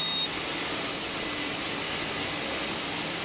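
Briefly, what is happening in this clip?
Steady, loud engine noise with a high whine from aircraft engines and a rough-terrain forklift running beside a C-130 cargo plane as it is loaded.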